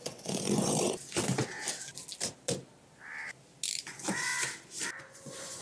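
Box cutter slitting packing tape on a cardboard carton, then the flaps being pulled open: scraping and rustling of cardboard, several sharp clicks, and a couple of short squeaks a little past the middle.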